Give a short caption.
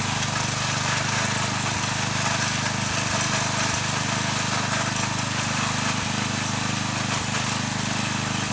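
The small engine of a homemade CAD Digger backhoe runs steadily, driving its hydraulics as the boom and bucket dig a trench, with a few brief knocks from the bucket working in the soil.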